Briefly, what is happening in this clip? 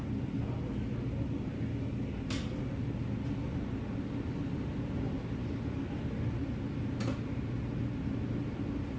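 Steady low hum and rumble inside a CTrain light-rail car at a station platform.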